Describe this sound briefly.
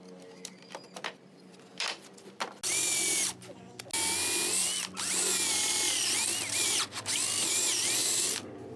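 Cordless drill boring into a wooden workbench leg.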